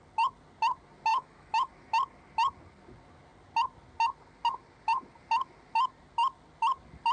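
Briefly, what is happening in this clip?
White-breasted waterhen calling.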